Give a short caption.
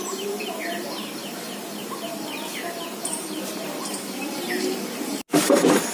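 Small birds chirping, short repeated calls over a faint outdoor background.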